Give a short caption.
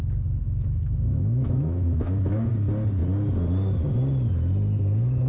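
Single-turbo VQ V6 engine of an Infiniti G35, heard from inside the cabin: a steady low running note.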